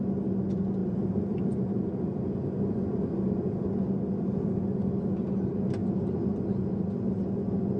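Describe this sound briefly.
Steady cabin noise of an airliner in flight: an even engine drone with a steady low hum under a wash of airflow noise.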